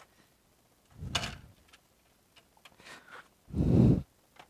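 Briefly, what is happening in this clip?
Scattered handling noises at a workbench.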